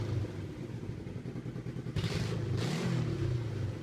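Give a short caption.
1982 Yamaha XS400 Maxim's air-cooled parallel-twin engine starts up and settles into a steady idle.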